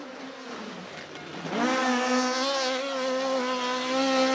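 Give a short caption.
Rally car engines revving and accelerating hard, their pitch rising and falling.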